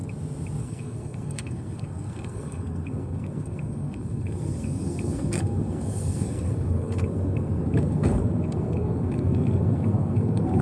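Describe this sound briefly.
Road and engine noise heard inside a car's cabin, growing steadily louder as the car picks up speed.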